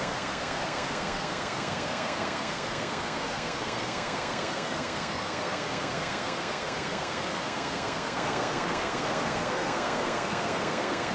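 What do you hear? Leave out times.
Fast-flowing river rushing over rocky rapids, a steady rush of white water.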